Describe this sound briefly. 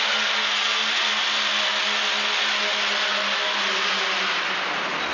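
Dodge Ram pickup's engine running flat out, pulling a weight-transfer sled, its note held steady.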